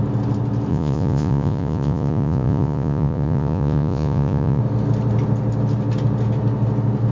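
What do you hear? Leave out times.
Inside the cabin of an HB-E300 series hybrid railcar pulling away and gathering speed.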